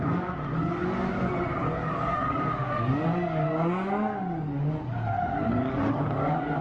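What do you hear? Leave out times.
Race car engine revving hard and backing off over and over.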